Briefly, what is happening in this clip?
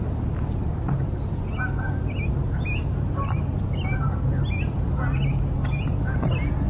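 Small birds chirping, many short repeated calls, over a steady low rumble.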